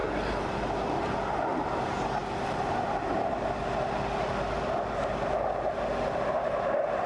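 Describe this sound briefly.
A military jet flying a display, its engine noise a steady, loud roar.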